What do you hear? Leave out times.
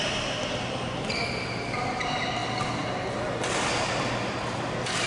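Badminton rally in a large echoing hall: sharp cracks of rackets striking the shuttlecock, many short high squeaks of shoes on the court floor, and a steady low hum underneath.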